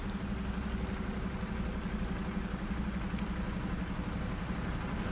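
A steady, unchanging engine hum with a constant low drone.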